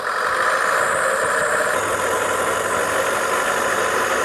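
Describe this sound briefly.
Steady whirring of a miniature model combine harvester's small motors as it drives on its tracks off a model truck.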